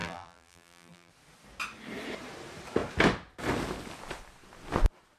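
Bedding being pulled off a bed and thrown: heavy fabric swishing and rustling in several swells, with soft thumps, cutting off suddenly near the end.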